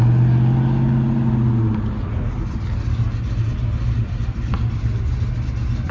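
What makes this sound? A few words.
car engine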